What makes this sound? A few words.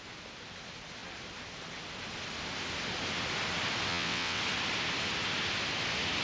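rushing noise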